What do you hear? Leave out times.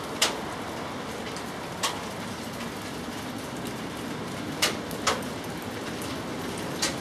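Steady rain falling.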